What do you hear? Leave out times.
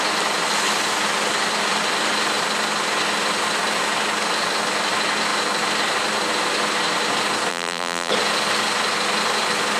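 Steady hum of a standing low-floor articulated tram's onboard equipment at rest, an even drone with a few faint steady tones running through it.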